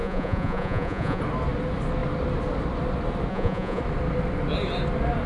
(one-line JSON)
{"title": "嘉義火車站, Taiwan - Walking at the train station", "date": "2018-02-17 08:12:00", "description": "Walking at the train station, From the station lobby to the station platform, The train arrived\nBinaural recordings, Sony PCM D100+ Soundman OKM II", "latitude": "23.48", "longitude": "120.44", "altitude": "35", "timezone": "Asia/Taipei"}